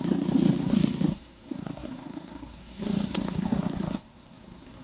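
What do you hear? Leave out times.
Domestic cat purring close to the microphone.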